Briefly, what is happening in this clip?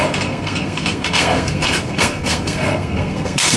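Light metal clicks and clinks as a nut is worked off a threaded terminal stud of a reflow oven heating element.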